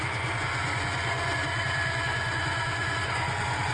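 Continuous factory machinery din: a rapid, even low pulsing under several steady high whines and a haze of noise from running metalworking machines.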